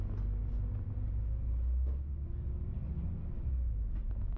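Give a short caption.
Bus under way: a steady low rumble of engine and road, with frequent short rattles and knocks.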